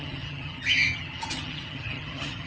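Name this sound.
bird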